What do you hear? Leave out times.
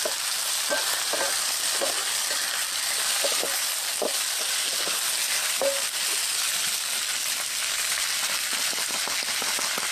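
Frog pieces sizzling in hot oil in a wok.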